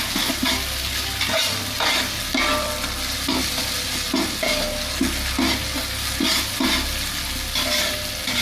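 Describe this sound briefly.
Long metal spatula scraping and knocking against the bottom and sides of a large aluminium pot, stirring chopped onions and whole spices as they fry, over a steady sizzle.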